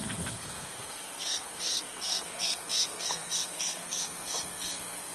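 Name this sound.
insect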